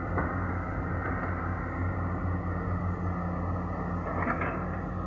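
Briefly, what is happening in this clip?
Diesel engines of several Komatsu hydraulic excavators running, a steady low hum.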